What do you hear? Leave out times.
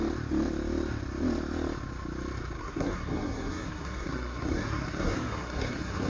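Off-road motorcycle engine running at changing throttle, its pitch rising and falling. Frequent clattering knocks run through it, from the bike over rough ground.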